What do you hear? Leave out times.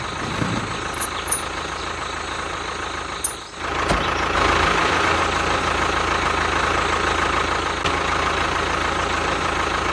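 Tractor engine running steadily at idle, with a few short dips and breaks in the sound.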